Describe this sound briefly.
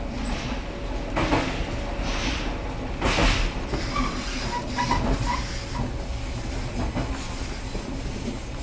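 A 123 series single-car electric train running along the track.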